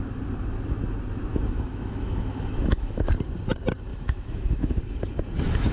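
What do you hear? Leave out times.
Cabin noise inside a C-130J Super Hercules in flight: the steady drone of its four turboprop engines and the rush of air.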